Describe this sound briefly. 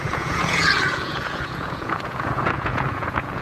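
Wind rushing over the microphone on top of the steady hum of a vehicle's engine and tyres on the road while driving. Late on there is a brief falling tone.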